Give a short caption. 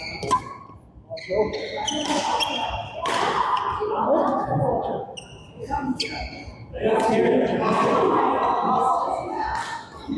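Badminton rally in a large echoing sports hall: sharp racket strikes on the shuttlecock and thuds of footwork on the court, with people talking in the background.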